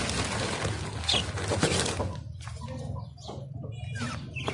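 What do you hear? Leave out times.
A parrot flapping its wings.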